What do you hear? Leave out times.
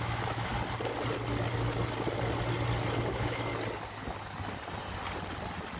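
Off-road kart's engine running steadily while driving over a gravel track, with wind buffeting the microphone and the rumble of tyres.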